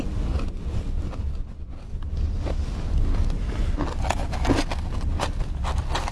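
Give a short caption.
Shaved ice with milk powder being bitten and chewed close to the microphone: many sharp, crisp crunches in quick irregular runs, over a steady low rumble.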